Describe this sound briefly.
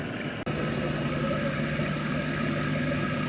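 Water churning in a tank, with a steady motor hum under it. The sound shifts abruptly several times.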